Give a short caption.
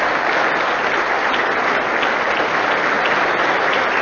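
Large assembly of people applauding steadily.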